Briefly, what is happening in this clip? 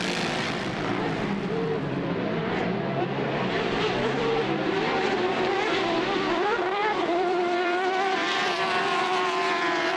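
Several racing UTV engines revving hard at once, their pitch rising and falling with throttle and gear changes as they race on the dirt track.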